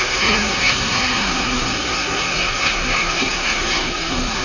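Tornos DT 26 Swiss-type CNC lathe cutting a titanium bone screw under flood coolant: a steady whine of several held tones, one wavering slightly, over a continuous hiss of spraying coolant.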